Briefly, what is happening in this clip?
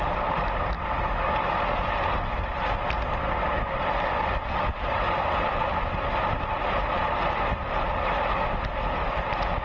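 Steady, loud rush of wind and tyre noise from a road bike riding at race speed in a bunch, picked up by a camera mounted on the bike.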